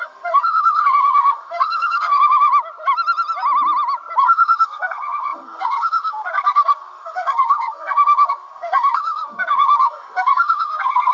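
Common loon giving its tremolo call: rapid, quavering, whiny notes in short phrases, repeated about once a second.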